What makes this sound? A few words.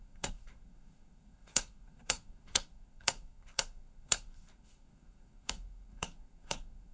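keyboard key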